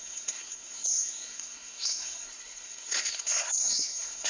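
BMX bike being worked through a trick on asphalt: tyre scuffs and rattling of the bike pick up about three seconds in, with a sharp knock near the end as the bike comes down. Short high chirps that slide downward sound every second or so.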